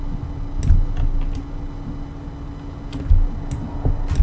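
Computer mouse clicks, about six scattered sharp clicks, with a few soft thumps on the desk and a faint steady hum underneath.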